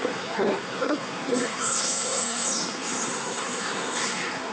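Macaques grunting: about five short low grunts roughly half a second apart, followed by high thin whistling calls for a couple of seconds.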